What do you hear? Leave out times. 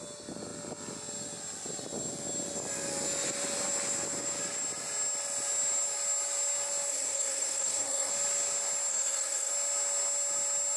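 Walkera V450D03 electric RC helicopter in flight.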